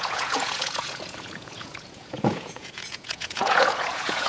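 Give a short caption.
Water splashing and trickling as trimmed round eggplants are handled in a metal basin of water, in two stretches, with two sharp knocks.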